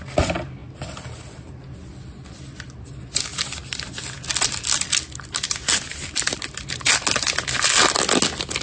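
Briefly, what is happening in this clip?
A trading-card pack wrapper being torn open and crinkled by hand.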